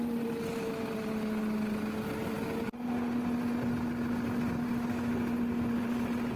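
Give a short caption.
Sonalika 750 tractor's diesel engine running as the tractor is driven along, a steady drone whose pitch rises and falls slightly with the throttle. The sound breaks off briefly a few times.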